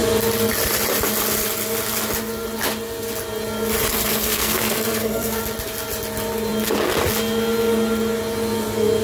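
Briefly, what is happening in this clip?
Bissell PowerForce Compact upright vacuum cleaner running on carpet with a steady motor drone, crackling and clattering as it sucks up wood shavings and small hard pieces. The sound swells and eases as it is pushed back and forth, with a few louder sharp clacks.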